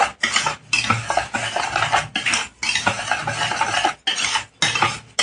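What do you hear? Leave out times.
Wire balloon whisk scraping round a steel bowl through a dry, gritty mix of semolina, flour and sugar, in quick uneven strokes.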